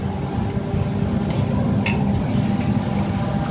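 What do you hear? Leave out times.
A motor running with a steady low hum, with a few faint clicks.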